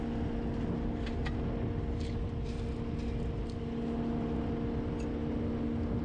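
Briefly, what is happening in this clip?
Caterpillar 289D compact track loader's diesel engine running steadily at a constant speed, with a few short clicks and knocks on top.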